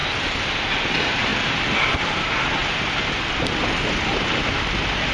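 Steady outdoor city noise: wind buffeting the microphone over a constant rumble of street traffic, with no distinct events standing out.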